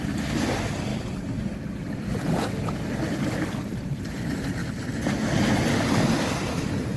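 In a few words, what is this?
sea waves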